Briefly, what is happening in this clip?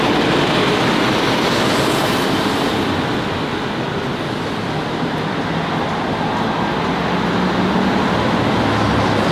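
City street traffic: a steady wash of passing cars.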